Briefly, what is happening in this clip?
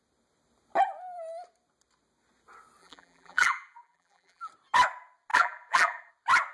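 A Pomeranian yapping, demanding to be let outside. The high, sharp barks come singly and in quick runs of three to five, with a few brief whines between them.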